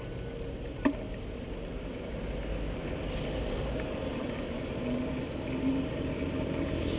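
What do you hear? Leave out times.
Road traffic heard from a GoPro on a cyclist's helmet: a steady rush of road and wind noise.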